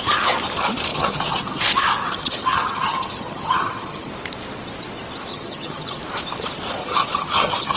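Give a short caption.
A dog yipping and whining in clusters of short calls.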